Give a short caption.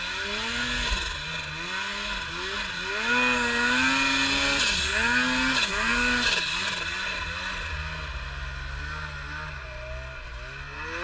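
Polaris snowmobile engine revving up and down over and over as the sled is ridden through deep snow, its pitch rising and falling with each burst of throttle.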